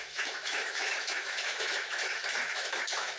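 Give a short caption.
Audience applauding: many hands clapping.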